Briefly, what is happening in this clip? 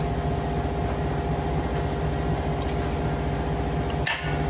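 Small metallic clicks and taps of nuts and a pump body being fitted by hand to the gear case of a Yanmar S13 diesel engine.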